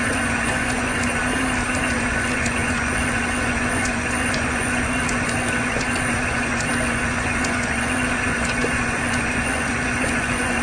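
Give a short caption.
Royal Dirt Devil hand vacuum's motor running steadily while it lies in a rain puddle, a constant hum with a higher whine over it. Faint scattered ticks of raindrops sound through it.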